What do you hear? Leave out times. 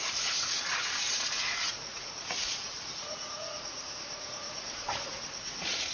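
Steady high-pitched drone of insects such as cicadas or crickets.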